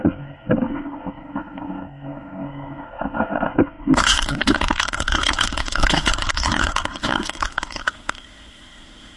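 Water Wolf underwater camera picking up a sharp knock and a few rattles as a pike hits the swimbait just ahead of it. About four seconds in, loud crackling splashes of churning water over the camera start suddenly, then cut off abruptly near the end, leaving a steady underwater hiss.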